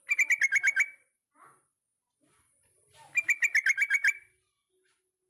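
Yellow-vented bulbul (trucukan) calling: two bursts of rapid, evenly spaced chattering notes about three seconds apart. This is the bulbul's call to rivals, used to lure other bulbuls into calling back.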